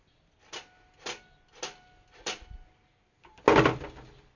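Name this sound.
mandolin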